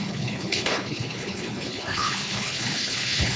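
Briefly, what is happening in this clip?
Bean sprouts stir-frying in a wok on a gas stove, a steady sizzling hiss, with a few short scrapes and clinks of the spatula against the wok.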